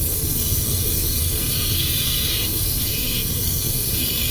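Belt grinder running, its abrasive belt grinding down a mild steel sword pommel: a steady hum and hiss, with a few short brighter hissing stretches in the second half.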